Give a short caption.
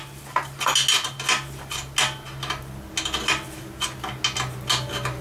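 Irregular metallic clicks and clinks of a wrench working a nut onto a socket-head bolt on a pressure washer pump, in quick clusters over a faint low steady hum.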